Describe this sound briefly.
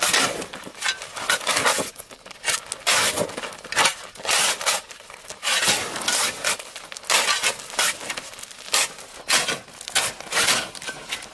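Dense rustling and scraping: many short, noisy strokes in quick, irregular succession, broken by brief pauses.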